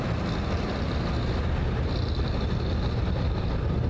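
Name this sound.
jet engine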